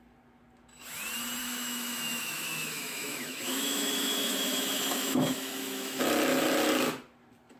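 Cordless drill driving a 3-inch wood screw into wooden boards: the motor starts about half a second in and runs for about six seconds, its whine dipping briefly partway through as the screw bites, then running on more loudly before it stops. A few short clicks follow near the end.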